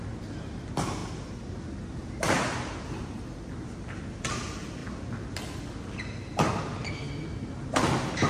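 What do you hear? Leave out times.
Badminton rally.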